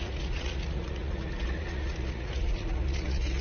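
Metal air-hose fitting being screwed by hand into the air inlet of a pneumatic rivet gun, threads rubbing and clicking, over a steady hum and low background rumble.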